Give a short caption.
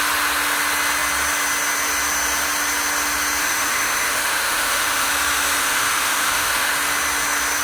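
Handheld hair dryer running at a steady speed.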